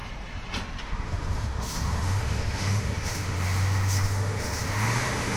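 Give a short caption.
KAMAZ truck's diesel engine running hard under load as the truck churns through deep mud.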